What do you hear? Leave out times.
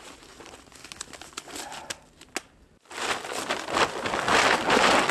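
A red, foil-backed tarp being unfolded and shaken out, its sheet crinkling loudly.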